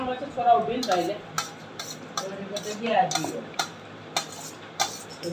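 Metal spoon clinking and scraping against a stainless steel plate while eating rice, about a dozen irregular sharp clinks. Short voice-like sounds come at the start and about two and a half seconds in.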